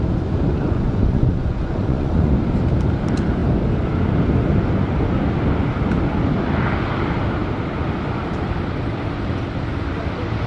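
Alenia C-27J Spartan's two Rolls-Royce AE 2100 turboprop engines and propellers heard from the ground as a steady rumble, with the aircraft on low approach to land. It swells a little about two-thirds of the way through, and a steady propeller tone comes in near the end.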